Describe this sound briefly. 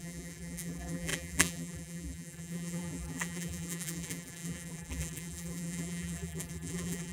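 Split firewood burning in a steel campfire ring, crackling with scattered sharp pops at irregular intervals.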